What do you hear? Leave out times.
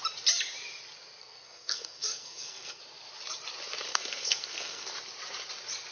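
Rustling and scuffling in dry leaf litter and soil, in irregular bursts, as a young macaque scrambles about and paws at a toad on the ground.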